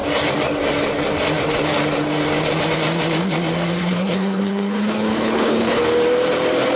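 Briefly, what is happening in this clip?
Porsche 996 Turbo's twin-turbo flat-six heard from inside the cabin at track speed, over steady wind and tyre noise.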